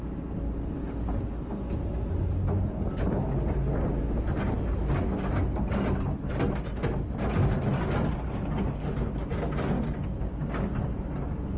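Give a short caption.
Kobelco hydraulic excavator working: its diesel engine runs steadily under load while the bucket digs, with frequent knocks and scrapes as it hits stones and gravel.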